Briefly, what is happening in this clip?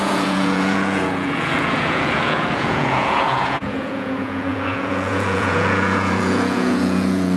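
Sports cars driving past one after another through a track corner, their engines braking down and accelerating back up so the pitch falls and rises.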